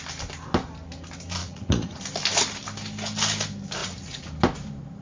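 Foil wrapper of a hockey card pack crinkling and tearing as it is ripped open by hand, with a few sharp clicks along the way.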